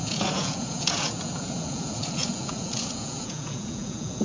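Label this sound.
knife chopping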